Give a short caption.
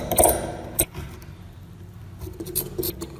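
A small hand pick scraping and chipping thick rust crust off antique scissors, in runs of rapid scratching, cracking strokes.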